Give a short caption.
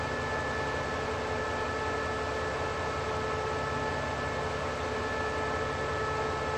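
State Railway of Thailand GE diesel-electric locomotive idling at a standstill: a steady engine hum with several constant high whining tones held over it.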